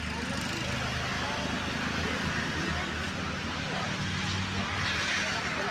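Indistinct voices of people close by over a steady low rumble.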